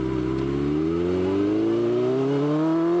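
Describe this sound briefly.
BMW S1000XR's inline-four engine under way, its pitch climbing and falling with the throttle.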